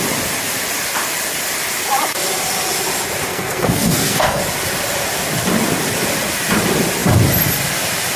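Large log being hoisted by crane off a log trailer: a steady hiss-like noise, with several dull knocks and thuds from about three and a half seconds in.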